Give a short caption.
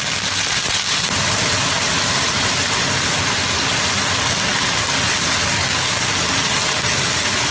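Raw chicken pieces sizzling in hot oil in a nonstick wok with ginger and garlic, stirred with a spatula.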